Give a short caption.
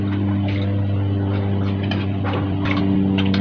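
Small clicks and ticks of eating at a table, from a spoon on dishes and mouth sounds, over a steady low hum.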